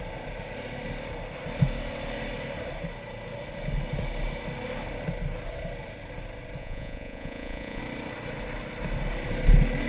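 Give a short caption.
Dirt bike engine running as the bike is ridden over a rough trail.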